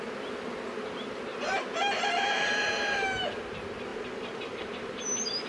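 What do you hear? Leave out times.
Honeybees buzzing in a steady hum around an open hive.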